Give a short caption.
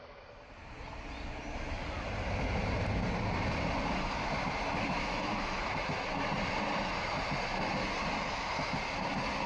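Passenger train coaches rolling past, their wheels rumbling and clattering on the rails.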